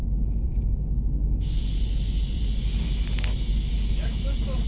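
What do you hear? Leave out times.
Steady low rumble of a Pesa SunDeck double-deck coach running on rails, heard from inside its lower deck.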